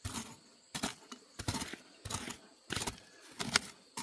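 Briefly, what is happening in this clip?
A blade chopping into wood by hand.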